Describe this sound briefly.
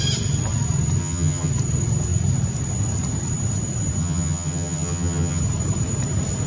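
Steady low outdoor rumble under a constant high-pitched whine.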